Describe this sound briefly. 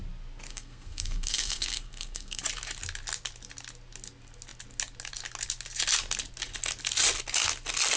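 Foil wrapper of a 2023 Panini Elite Extra Edition baseball card pack crinkling and being torn open by hand. The crackle comes in spurts.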